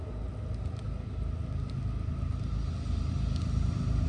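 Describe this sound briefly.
Approaching freight train: diesel locomotive rumble growing steadily louder as it nears.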